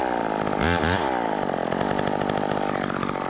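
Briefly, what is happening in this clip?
Two-stroke chainsaw running, revved up and down repeatedly.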